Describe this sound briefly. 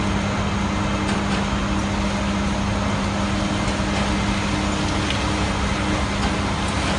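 Transfer trailer unloading trash: truck engine and unloading machinery running steadily with a low hum.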